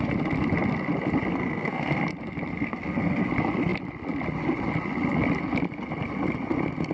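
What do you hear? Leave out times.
Mountain bike rolling fast over a wet, rocky trail, with a continuous jumble of rattle, tyre rumble and wind noise on the bike-mounted camera.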